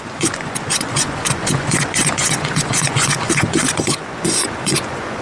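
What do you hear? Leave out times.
A fork beating eggs with chopped herbs and chili flakes in a stainless steel bowl: quick runs of metallic clinking as the tines strike the bowl.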